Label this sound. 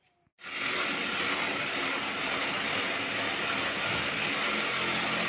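power drill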